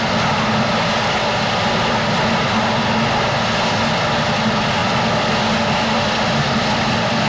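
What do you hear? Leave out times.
Cameco two-row wholestalk sugar cane harvester running as it works through standing cane: a loud, steady engine and machinery noise with a constant hum that does not change.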